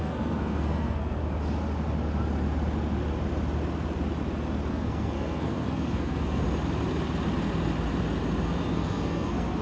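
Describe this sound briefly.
Fire engine's diesel engine running steadily as the truck manoeuvres.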